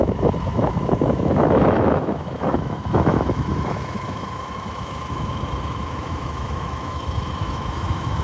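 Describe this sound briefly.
Road vehicle driving, recorded from on board.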